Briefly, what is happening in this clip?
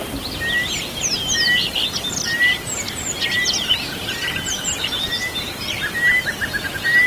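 A mix of songbirds chirping and whistling.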